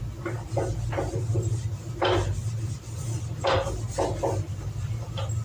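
Whiteboard being wiped clean: a series of short rubbing strokes against the board, the two loudest about two and a half and nearly three and a half seconds in, over a steady low hum.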